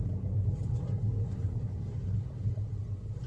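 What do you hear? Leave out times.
Engine and road hum heard from inside the cabin of a 2009 Toyota Vios on the move.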